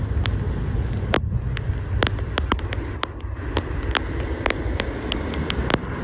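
Mute swans feeding at the water surface, their bills making sharp, irregular clicks and snaps, about two a second, over a low steady wind rumble.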